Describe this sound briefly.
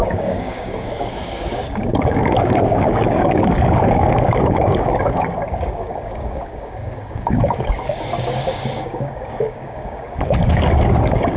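Scuba regulator breathing heard underwater.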